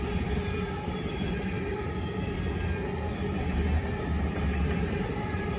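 Railroad cars rolling past on steel rails, a steady loud rumble with some squealing from the wheels.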